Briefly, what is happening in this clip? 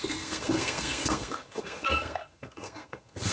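Large cardboard PC-case box being opened and handled: irregular scraping, rustling and knocks of cardboard and foam packing.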